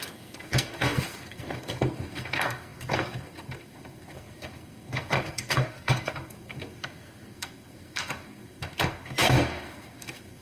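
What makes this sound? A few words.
screwdriver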